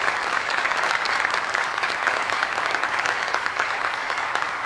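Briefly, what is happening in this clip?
Audience applauding steadily in a large hall.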